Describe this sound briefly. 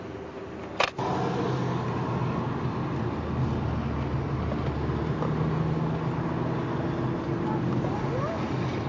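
Road and engine noise heard inside a moving car.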